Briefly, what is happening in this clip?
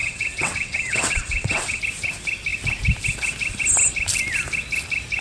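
Footsteps on a leaf-littered forest path.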